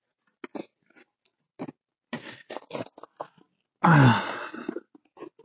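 Scattered crackles, scrapes and clicks of a wire and the floor mat and carpet being handled as the wire is worked under the seat belt anchor and along the floor. About three and a half seconds in there is a short, low grunt with a falling pitch.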